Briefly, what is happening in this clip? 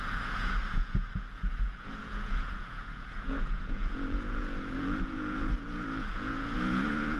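KTM EXC 350 single-cylinder four-stroke enduro engine working hard, heard from on the bike. Its revs climb and drop again and again as the rider rolls the throttle on and off.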